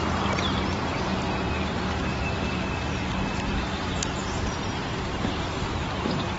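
Light rain falling, heard as a soft even hiss with scattered small ticks. A low steady hum fades out about halfway through, and faint bird chirps come and go.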